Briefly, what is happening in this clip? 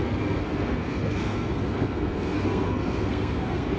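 A loaded freight train rolling past, its wagons making a steady rumble with repeated clicks of wheels on the rails.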